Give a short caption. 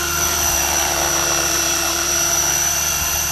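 Align T-Rex 500 electric RC helicopter with a Scorpion brushless motor spooling up from rest.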